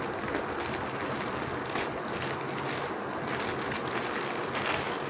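Plastic courier mailer rustling and crinkling as it is pulled open by hand, a few faint crackles over a steady background hiss.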